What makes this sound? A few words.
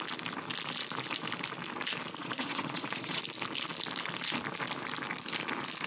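simmering sauce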